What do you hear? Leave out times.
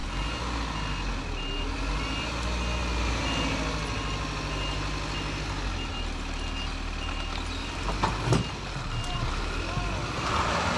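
Four-wheel-drive tow vehicle reversing in low range under load, its engine running with the revs rising and falling.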